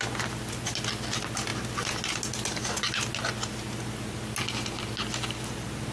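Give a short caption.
Light, scattered clicks and taps of car-stereo dash-kit frame pieces being handled and snapped together.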